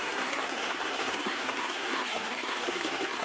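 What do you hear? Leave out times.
Small forest stream running over rocks in a little cascade, a steady rush of water.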